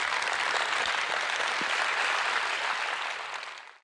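Audience applauding at the end of a lecture, a steady, dense clapping that tapers off near the end.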